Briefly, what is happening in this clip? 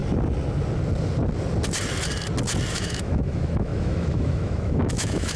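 A small boat under way at speed through chop, its engine and hull rumbling under heavy wind buffeting on the microphone.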